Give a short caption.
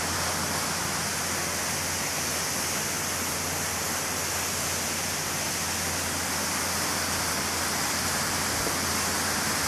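Steady rush of water and wind on the open deck of a First Fleet class ferry under way, over the low, even drone of its engines.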